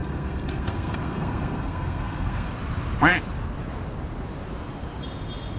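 Steady low rumble of road traffic and open-air noise, with one short rising squeak about two and a half seconds in.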